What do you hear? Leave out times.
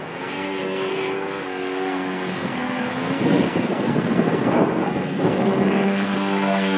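Radio-controlled 3DHS Extra 300SHP aerobatic model plane flying overhead, its motor and propeller humming with the pitch stepping up and down as the throttle changes.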